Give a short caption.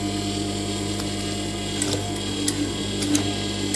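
Steady electric hum of a sewing machine's motor left running between stitching.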